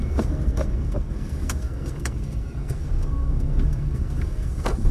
wermelskirchen: zur mühle - the city, the country & me: car drive in the rain
heavy rain showers, car drive in the rain
the city, the country & me: june 18, 2011
Germany